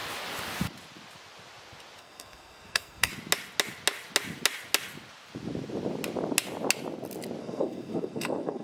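Wire-mesh garden fence being worked loose from a wooden post: a quick run of about ten sharp knocks over two seconds, then the wire mesh rattling and scraping against the post, with a few more clicks.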